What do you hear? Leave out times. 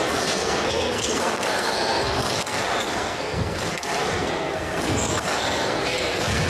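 Squash rally: the ball repeatedly striking racquets and the court walls, with short high squeaks from the players' shoes on the wooden floor.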